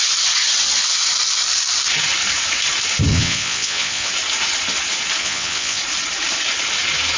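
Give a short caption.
Sundae and chopped vegetables sizzling in a frying pan on a gas hob as they are stir-fried, with the clicks and scrapes of a spatula against the pan.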